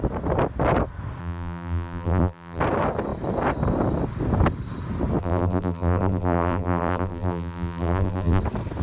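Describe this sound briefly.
BNSF diesel freight locomotives running as they approach and pass at the head of an intermodal train.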